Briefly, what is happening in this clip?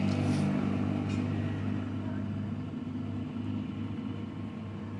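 A motor vehicle engine running nearby.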